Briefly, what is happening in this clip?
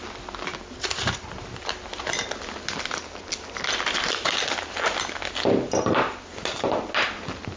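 Rifle parts being handled and fitted on a tabletop during assembly: scattered light clicks and taps of small metal parts.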